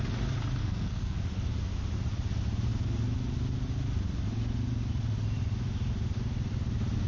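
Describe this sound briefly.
Suzuki KingQuad ATV engines running at low revs while crawling through mud, the note rising and falling a little.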